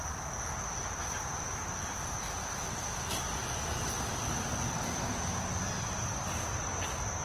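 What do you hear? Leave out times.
Steady high-pitched chirring of insects, with a low background hum and a few faint knocks.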